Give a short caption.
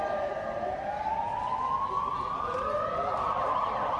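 Emergency vehicle sirens wailing.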